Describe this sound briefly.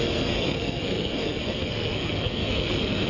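Triumph Tiger 1050's three-cylinder engine running steadily under way.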